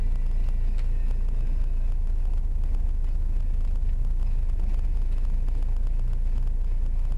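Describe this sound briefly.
Steady low rumble of a car idling, heard from inside the cabin.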